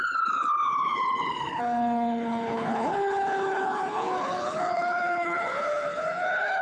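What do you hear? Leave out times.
Several fire apparatus sirens wailing together as a battalion chief's SUV and a ladder truck respond, their pitches sweeping up and down and overlapping.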